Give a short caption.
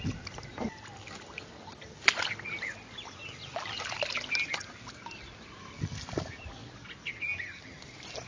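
Sharp splashes and flicks at irregular intervals as bamboo fishing poles lift hooks and floats out of a shallow muddy pool, with birds calling faintly in the background.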